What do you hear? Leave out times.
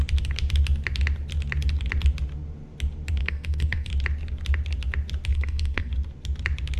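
Typing on a Lyn Whale TKL mechanical keyboard fitted with lubed, filmed Cherry MX Black linear switches, a POM half plate and ABS keycaps. A fast, continuous clatter of keystrokes breaks off in a few brief pauses.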